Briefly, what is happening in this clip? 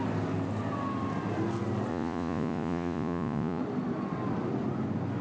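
BriSCA F1 stock cars' V8 engines racing together on a shale oval, their engine notes rising and falling as the cars accelerate and lift around the track.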